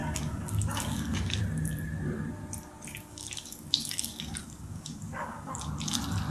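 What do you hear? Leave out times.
Fork twirling and lifting spaghetti coated in a creamy carbonara sauce: faint wet, sticky squelches with scattered small clicks of the fork on the plate.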